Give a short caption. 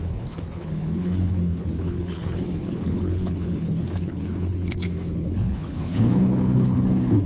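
Jet ski engine running underway with water spray.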